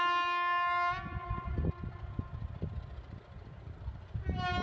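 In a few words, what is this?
train horn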